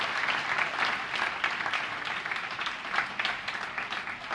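Large audience of schoolboys applauding, many hands clapping at once, slowly dying down toward the end.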